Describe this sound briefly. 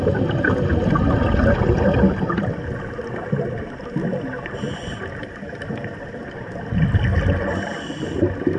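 Underwater, scuba regulator exhalations.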